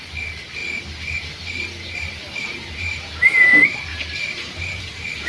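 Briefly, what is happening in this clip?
Insect chirping in a steady, rapid high pulse.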